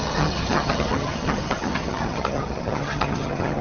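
Train running on rails: a steady running noise with irregular clicks from the wheels over the track, and a hiss.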